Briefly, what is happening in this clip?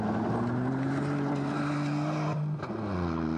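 A Peugeot 208 rally car driven hard on a gravel stage. Its engine note climbs and grows loud as it approaches, with gravel and dust spraying from the tyres.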